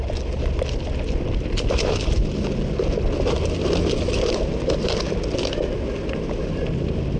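Mountain bike rolling downhill over a dirt trail covered in dry leaves and bamboo litter: tyres crunching and crackling through the debris, with frequent short clicks and rattles and a steady low rumble underneath.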